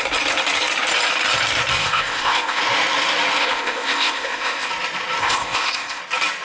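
A running engine close by, with a fast, dense mechanical clatter over a steady hum. It cuts off abruptly near the end.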